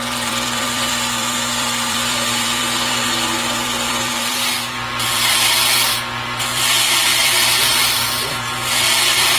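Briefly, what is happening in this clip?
A woodworking power tool running with a steady motor hum.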